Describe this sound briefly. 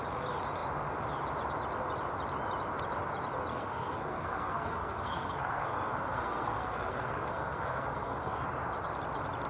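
Skylark singing in flight: a continuous stream of rapid, high chirps and trills, over a steady rushing background noise.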